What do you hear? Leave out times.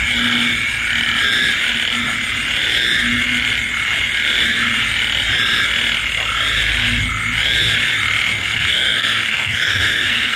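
A dense chorus of frogs calling without pause.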